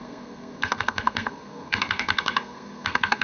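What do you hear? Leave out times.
Typing in quick runs on a Royal Kludge RK84 mechanical keyboard fitted with lubed Akko Radiant Red linear switches: rapid, subtle, clacky keystrokes, broken by a few short pauses.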